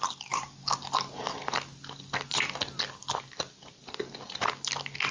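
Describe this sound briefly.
A gummy candy being chewed close to a clip-on microphone: many short, irregular mouth clicks and smacks.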